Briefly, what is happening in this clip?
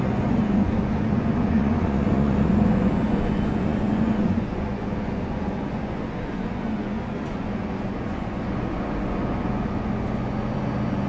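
Solaris Urbino 18 articulated bus with a Voith automatic gearbox, running under way.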